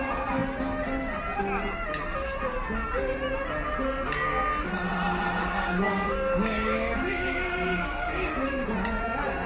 Heping Park, Shanhai - singing
Old people are singing traditional songs, Erhu, Binaural recording, Zoom H6+ Soundman OKM II